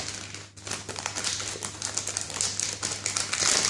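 Paper wrapper of a sterile glove pack crinkling and rustling as it is handled, peeled and unfolded, in a rapid, uneven run of crackles.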